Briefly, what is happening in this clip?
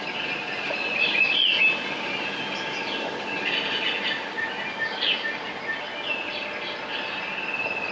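Birds chirping and calling in a natural outdoor ambience, many short chirps throughout.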